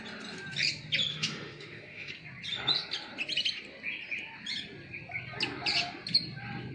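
Small birds chirping and singing in short, irregular high calls, several overlapping, with no pause for long.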